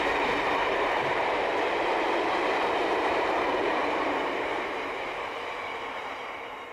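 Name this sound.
freight train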